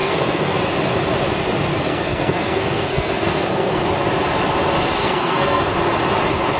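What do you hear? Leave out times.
Boeing 747-400D jumbo jet's four turbofan engines at taxi power: a steady jet rush with a high whine held on one pitch, growing slightly fainter as the aircraft taxis away.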